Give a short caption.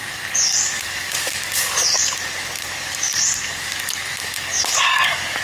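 Egg cooking in hot oil in a small square pan over a wood fire: a steady light sizzle with frequent sharp pops and crackles.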